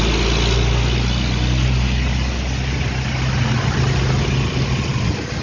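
A motor vehicle's engine running with a low, steady hum over road noise, fading about five seconds in.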